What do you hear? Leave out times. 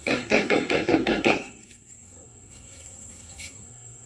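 A hand hammer strikes the rusted metal housing of a Hitachi G13S1 angle grinder against a steel block, to knock its seized parts loose.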